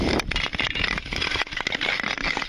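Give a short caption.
Long-distance tour skate blades scraping and gliding over clear black lake ice: a steady hiss broken by many small clicks and ticks.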